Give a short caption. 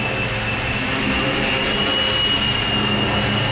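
Electric motors and propellers of the SweptBack, a home-built MultiWii multirotor copter, running in flight: a steady whirring buzz with a high whine that wavers up and down in pitch.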